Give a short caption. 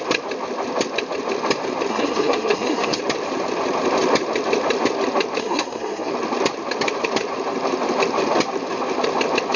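Vintage Deutz stationary engine running steadily, with a rapid, slightly uneven knocking beat from its firing strokes.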